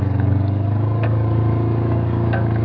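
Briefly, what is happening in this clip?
Off-road vehicle's engine running steadily at low speed over a sandy, rocky dirt track, heard from inside the cab.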